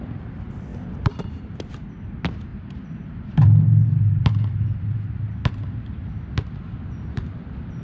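Nike Jordan Hyper Grip 4P basketball bouncing in sharp, separate impacts a second or so apart. A heavier impact about three and a half seconds in leaves a low hum that fades over about a second and a half.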